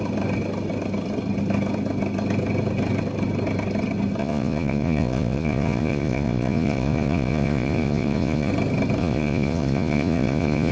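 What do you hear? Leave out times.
Pillar drill (drill press) motor starting and running steadily with a hum and whine while a twist drill bores into steel box section.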